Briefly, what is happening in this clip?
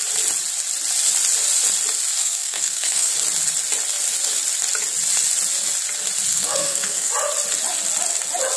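Chopped onion, green chillies, curry leaves and garlic sizzling in hot oil in a kadhai, the onions frying until they just begin to colour.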